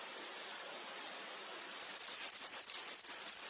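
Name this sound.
songbird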